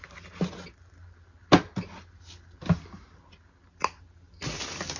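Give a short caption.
Cornstarch being crunched while chewed.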